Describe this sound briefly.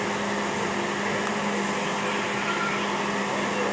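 Steady mechanical hum with an even hiss and a constant low tone, unchanging throughout.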